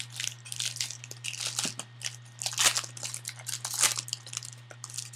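A foil trading-card pack wrapper being torn open and crinkled by hand: irregular crackling rustles throughout, over a steady low hum.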